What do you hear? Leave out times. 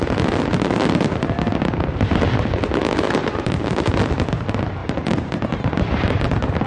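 Aerial fireworks shells going off in a dense, continuous barrage: many rapid, overlapping bangs and crackles with no let-up.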